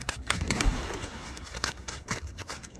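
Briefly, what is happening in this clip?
Close handling noise: rustling with irregular light clicks and taps as a small ice-fishing rod is set down on the ice.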